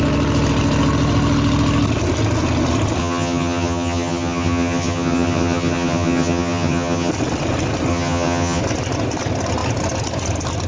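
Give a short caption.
Drag-racing Firebird's engine idling loud and choppy, with a deep rumble.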